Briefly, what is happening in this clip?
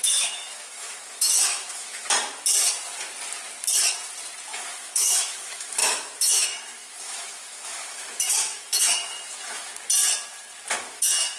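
Metal spatula scraping and knocking against a metal kadai as chicken pieces are stir-fried with tomato, onion and fresh ginger and garlic paste.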